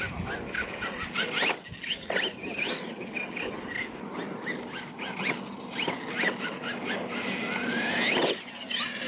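R/C monster truck's electric motor whining up and down in quick throttle bursts as the truck accelerates and slides on the dirt, with a longer rising whine near the end, over a steady rush of tyres on loose dirt.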